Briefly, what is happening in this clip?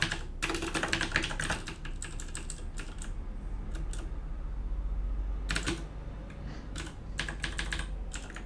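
Computer keyboard typing in quick bursts of keystrokes, with short pauses between bursts.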